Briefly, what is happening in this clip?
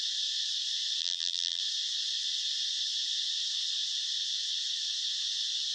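A dense chorus of calling insects: a steady, unbroken high-pitched hiss with no pauses.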